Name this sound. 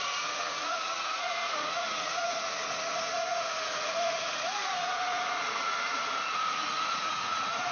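chainsaw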